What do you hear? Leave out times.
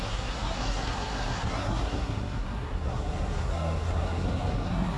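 Vehicle driving along a road, with wind buffeting the microphone over a low rumble.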